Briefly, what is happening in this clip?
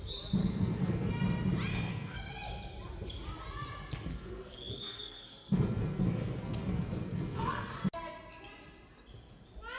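Handball match in a large, echoing sports hall: the ball bouncing on the hall floor amid players' and spectators' voices, growing louder in several stretches.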